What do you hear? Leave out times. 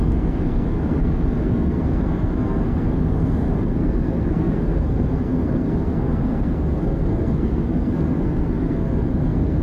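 Steady road and tyre noise with engine hum inside a car cabin as the car cruises along a multi-lane road.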